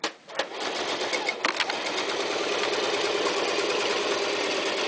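Toyota Super Jeans J34 household sewing machine running at speed, stitching through a stack of about eight layers of leather. It starts about a second in after a click, picks up speed, then runs with a steady, fast clatter.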